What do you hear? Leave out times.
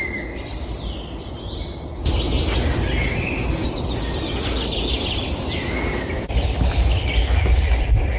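Outdoor ambience of small birds chirping at intervals over a steady background hiss.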